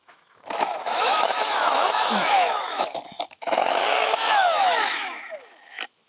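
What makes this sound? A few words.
chainsaw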